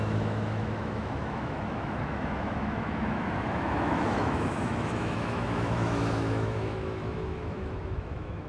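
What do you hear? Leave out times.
Cars driving past on the bridge roadway.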